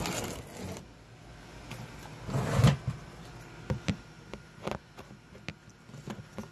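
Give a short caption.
Scattered knocks and clicks with a few short rustling bursts.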